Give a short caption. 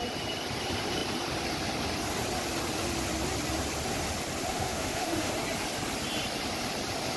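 Tall waterfall in heavy flow: water falling from a height and rushing down over boulders, a steady, even rushing noise.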